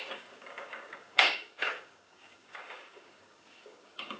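GB Pockit Plus compact stroller being folded by hand: its frame gives several sharp clicks and knocks, the loudest about one and a half seconds in.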